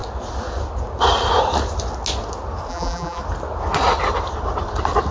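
A Weimaraner dog panting, with a single sharp click about two seconds in.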